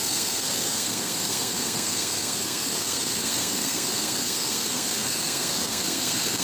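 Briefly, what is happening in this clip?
Waterfall plunging into a rock pool.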